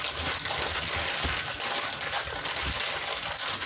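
Thin clear plastic bag crinkling and rustling as it is worked open and pulled off a figure, with a sharper crackle about two seconds in.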